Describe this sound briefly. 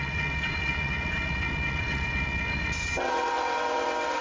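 Grade-crossing warning bell ringing steadily while the approaching CSX diesel locomotive 3353 sounds its air horn.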